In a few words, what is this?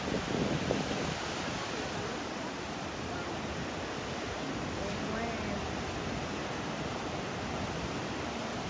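ocean surf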